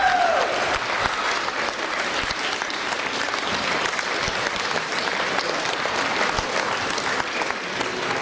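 Audience applauding: many hands clapping steadily, with a voice trailing off at the very start.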